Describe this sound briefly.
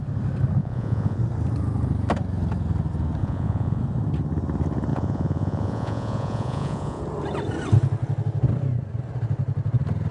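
Yamaha motorcycle engine running steadily at low town speed, heard from the bike itself.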